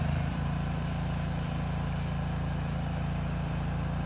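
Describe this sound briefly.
Engine of a tracked stump grinder running at full throttle while its cutter wheel grinds into a stump.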